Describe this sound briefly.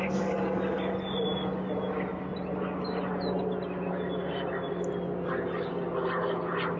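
Birds chirping over a steady low drone that slowly falls in pitch, with a few brief sharp noises.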